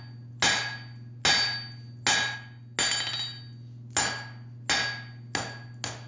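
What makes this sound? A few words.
hammer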